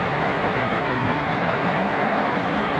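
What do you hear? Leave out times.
Heavy rain falling steadily, a constant even hiss that does not change.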